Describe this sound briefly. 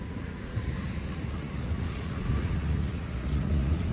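AH-1 Cobra helicopter's turbine engine winding up at start-up.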